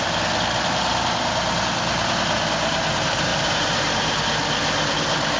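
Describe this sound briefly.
Engine of a six-wheeled army wrecker truck running steadily at low revs as the truck drives slowly and turns.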